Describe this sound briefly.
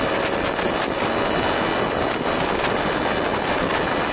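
Yamaha RX-series two-stroke single-cylinder motorcycle engine running steadily at cruising speed, its pitch drifting only slightly, with wind rushing past the microphone.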